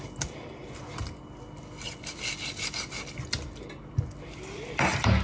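Kitchen knife sawing and scraping through a raw chicken's skin and joints on a cutting board, with scattered small clicks and a louder sharp knock near the end.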